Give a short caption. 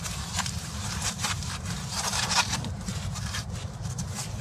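Gloved hand rubbing and scraping wet mud into the gaps between stone slabs, with irregular scraping strokes over a steady low rumble.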